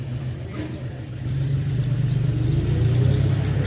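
A motor vehicle engine running steadily at idle, heard as a continuous low rumble.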